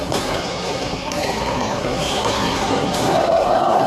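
Badminton rackets striking a shuttlecock, several sharp hits, with shoes squeaking on the court floor; a longer squeak is loudest near the end. The hits and squeaks echo in a large sports hall.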